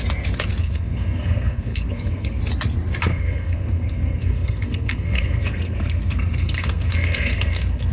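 Skunk eating food off a doormat close up: irregular small crunches and clicks of chewing, over a steady low hum.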